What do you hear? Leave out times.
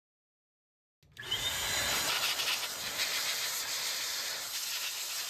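Handheld electric air blower blowing dust out of an open laptop.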